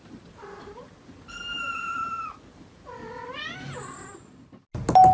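Kittens meowing: three faint, high-pitched meows, the first short, the second long and steady, the third rising then falling. Near the end a sudden, much louder ringing note cuts in.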